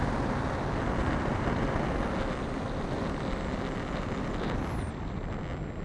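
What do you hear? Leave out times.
Wind rushing over a camera mounted on a radio-control aerobatic model plane in flight, over the steady noise of its motor and spinning propeller.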